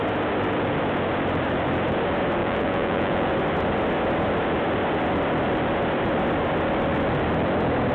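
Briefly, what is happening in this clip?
Off-road vehicle's engine running while riding.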